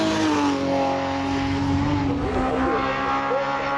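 Hill-climb race car engines under hard throttle. A BMW E36 passes with its engine note dropping in pitch as it goes by, then a second car's engine rises and falls repeatedly through its revs.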